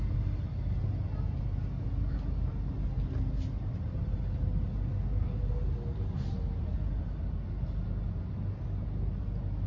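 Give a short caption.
Cabin noise inside an X'Trapolis electric suburban train: a steady low rumble of wheels and running gear, with a few faint falling tones as the train slows into a station and comes to a stop.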